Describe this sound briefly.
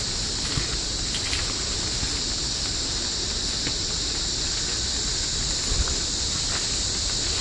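Rainforest insect chorus, a steady high-pitched hiss, with a few scattered light footsteps on the trail.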